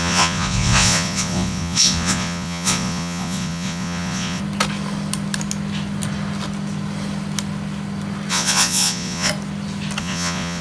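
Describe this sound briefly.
Tin snips cutting a white plastic sheet.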